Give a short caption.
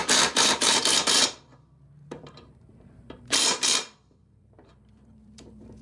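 Bosch cordless impact driver hammering as it tightens a mower blade's centre bolt onto the spindle.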